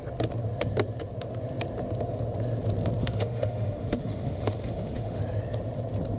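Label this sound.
bicycle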